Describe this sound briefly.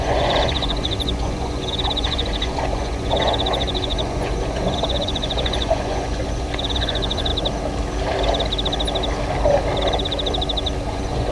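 Night chorus of frogs and insects.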